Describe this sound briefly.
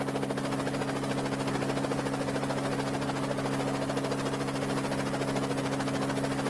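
Robinson R44 helicopter running steadily on the ground with its rotors turning, a constant engine and rotor hum, while its spray tank is reloaded.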